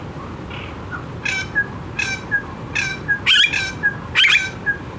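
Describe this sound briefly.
Blue-faced honeyeater calling: loud, repeated piping notes in groups of three or four, with a quicker, softer run of notes first and pauses between groups.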